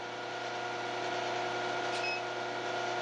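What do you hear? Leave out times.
Induction heater running with a steady multi-tone hum while steel wire heats to a welding heat in its coil.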